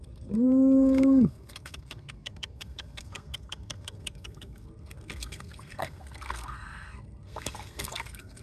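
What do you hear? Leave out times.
Shallow water in a woven bamboo basket sloshing and splashing as hands grab koi and goldfish.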